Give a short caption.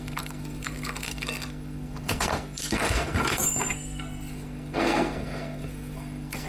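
Metal utensils clinking and knocking against a ceramic plate.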